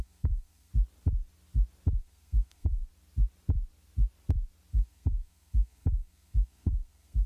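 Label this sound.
heartbeat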